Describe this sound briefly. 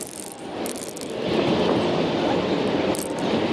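Aerosol spray can in use: the hiss of paint spraying onto a plastic trim panel, mixed with the quick rattle of the mixing ball in the can as it is shaken.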